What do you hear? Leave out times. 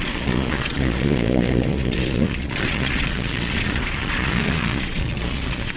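Mountain bike riding along a dirt trail: continuous noise of the tyres rolling over the dirt, with wind rumbling on the microphone in gusts that swell several times.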